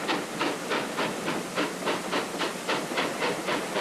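Steam locomotive chuffing steadily, a regular beat of hissing exhaust puffs at about four a second.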